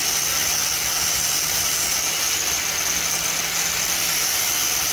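Angle grinder with a cutoff disc running steadily and cutting through a steel wheel lug stud on the hub, with a high, steady whine over the grinding noise.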